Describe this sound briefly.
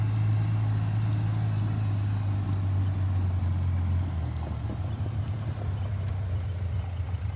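Vehicle engine running while driving.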